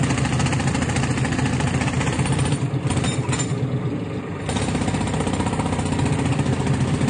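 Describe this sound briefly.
Pneumatic jackhammer fed by a tractor-driven air compressor, breaking rock in a well shaft.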